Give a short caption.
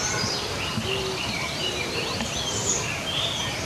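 Forest bird chorus: many small birds chirping and calling.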